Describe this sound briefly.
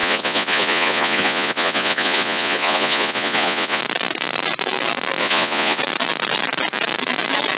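Compact trim router running at speed and cutting a deep mortise into wood, a dense steady noise with a fine crackle of chips.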